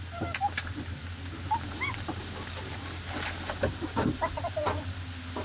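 Short bird calls, scattered and irregular, over a steady low hum, with a few sharp clicks.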